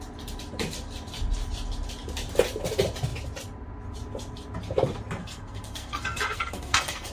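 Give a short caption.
Dishes and cutlery clinking and clattering in irregular knocks and taps, over a faint steady hum.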